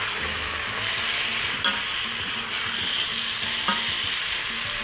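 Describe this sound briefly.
Diced chicken breast sizzling steadily as it fries in an electric pressure cooker's inner pot on the sauté setting. A wooden spoon stirs it, scraping and knocking against the pot now and then.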